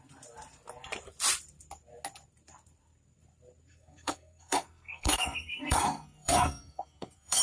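Sharp metal-on-metal knocks with a short ring, about half a dozen in the second half, as a ball bearing is pressed onto a power-sprayer shaft with a socket tool. A lighter clink comes early on.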